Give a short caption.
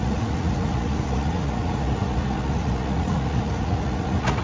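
Chapatis frying in pans on a gas stove: a steady low rumble of the burners and kitchen, faint sizzling, and a few light taps and scrapes of a spatula against the pan as the flatbread is turned.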